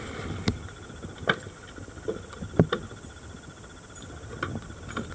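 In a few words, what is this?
water splash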